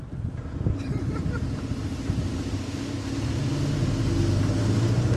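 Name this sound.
ute engine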